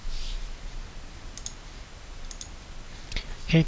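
Soft computer mouse clicks in a quiet room: two quick pairs about a second apart, then a single click shortly before the end.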